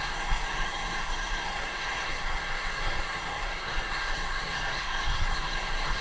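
DeWalt D26950 heat gun running steadily: a constant rush of blown air over a steady motor hum.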